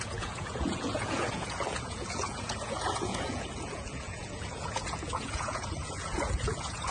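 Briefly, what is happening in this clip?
Small lake waves lapping and splashing against shoreline rocks.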